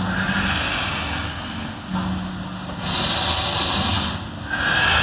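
A woman breathing audibly while rolling her head through a neck stretch: soft breaths, then one strong hissing exhale about three seconds in that lasts about a second.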